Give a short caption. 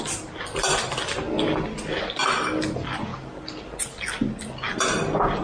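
Dishes and eating utensils clinking during a meal: a handful of sharp clinks, with quieter handling noise between them.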